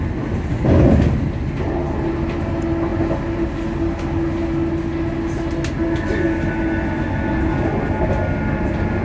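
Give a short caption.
On board a ScotRail Class 334 electric multiple unit while it runs: the rumble of wheels on track under a traction whine of several steady tones that slowly sink in pitch.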